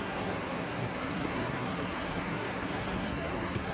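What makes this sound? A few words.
dam spillway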